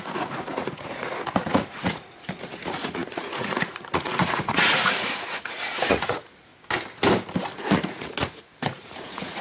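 Cardboard motherboard retail box being handled and opened: the inner box slides out of its printed sleeve with scattered knocks, taps and rustling of cardboard, and a longer scraping slide about four and a half seconds in.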